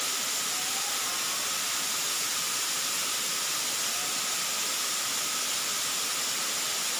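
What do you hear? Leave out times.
Waterfall pouring down a rock face into a pool: a constant rush of falling water that holds steady throughout.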